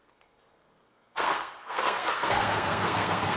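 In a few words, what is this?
motorcycle engine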